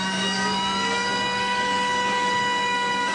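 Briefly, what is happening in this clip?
Motor of a laser-cutter setup spinning up with a rising whine, running steadily at a high pitch.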